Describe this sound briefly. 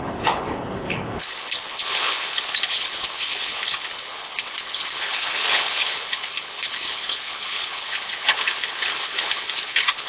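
Steel trowel scraping wet sand plaster onto a wall: a long run of irregular rough scrapes and light clicks as the plaster is spread on in repeated strokes.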